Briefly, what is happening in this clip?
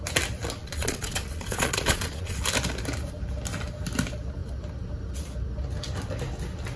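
Paper wrapper of a stick of butter crinkling as it is unwrapped: irregular light clicks and rustles that come in short clusters.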